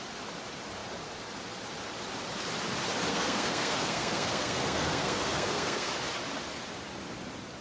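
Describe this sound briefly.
Ocean surf.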